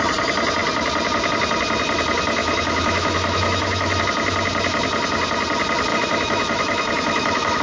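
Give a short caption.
Spritech ToAuto 4500 psi portable PCP air compressor running with its cooling fan, its pump going in a fast, even rhythm as it fills a PCP air rifle with high-pressure air.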